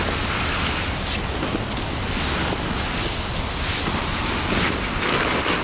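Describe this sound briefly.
Rustling of a Katabatic Alsek 22 down quilt's nylon shell as it is gathered up and handled.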